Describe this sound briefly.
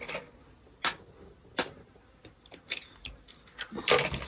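Raw eggs being cracked one after another against a plastic container, with sharp cracks, shells clicking onto a plate and small knocks of handling at irregular intervals.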